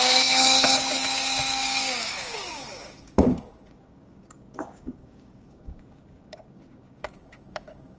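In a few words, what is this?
electric screwdriver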